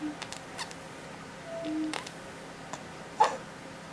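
Baby making brief soft squeaky coos: a short one just after the start and a longer one near the middle. A few small clicks fall between them, with a sharper click about three and a half seconds in.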